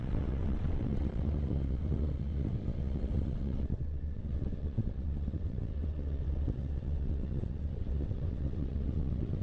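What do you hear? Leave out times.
Motorcycle running on the road, a steady engine drone under heavy low rumble.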